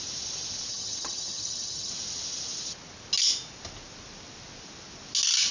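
Hand wire crimper clicking shut on a wire connector: two short metallic clicks about two seconds apart, the second louder, after a faint steady hiss that stops about halfway.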